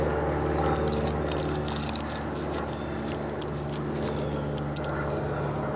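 Light clicks, scrapes and crinkles as small carburetor rebuild-kit parts and their plastic packaging are handled, over a steady low hum.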